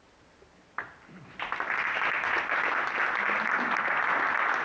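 Seated audience applauding. It breaks in about one and a half seconds in, after a short hush and a single sharp click, and keeps up as dense, steady clapping.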